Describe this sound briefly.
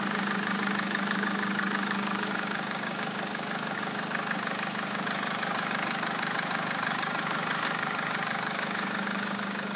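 Mercedes-Benz OM611 2.2 CDI four-cylinder common-rail diesel from a Sprinter running steadily at idle.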